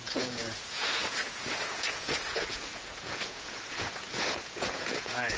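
Scattered footsteps and scuffs on sandy, gravelly ground as spotters shift under a boulder, with short sharp taps and faint low voices in between.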